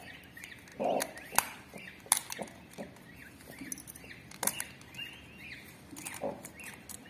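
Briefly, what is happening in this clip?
Peacock eggshell being cracked and picked apart by hand: scattered sharp cracks and crackles of breaking shell. Birds chirp in the background.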